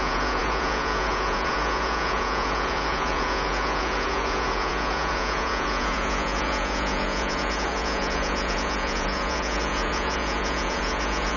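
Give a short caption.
Concrete vibrating table running: a loud, steady mechanical hum with a strong deep drone underneath.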